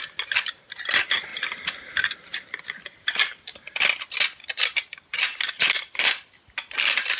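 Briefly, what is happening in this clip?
Lever-action takedown rifle being taken apart by hand, its magazine tube unthreaded and barrel section twisted free of the receiver.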